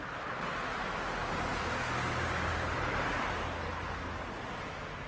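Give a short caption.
A motor vehicle drives past on the road.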